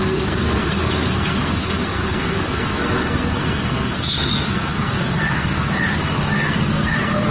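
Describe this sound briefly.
Steady hum of distant town traffic.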